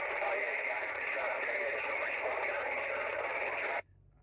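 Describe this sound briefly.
CB radio receiving a transmission buried in loud, steady static, with faint garbled voices under the noise.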